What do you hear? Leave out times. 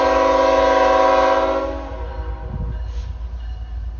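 Two CSX diesel locomotives running light sound their multi-tone air horn in the standard grade-crossing pattern of long, long, short, long. After the last blast the lead locomotive reaches the crossing, with loud engine rumble and wheel noise.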